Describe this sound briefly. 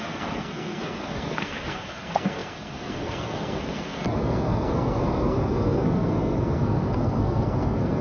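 Splashing of a swimmer stroking through a river pool over the steady rush of a waterfall.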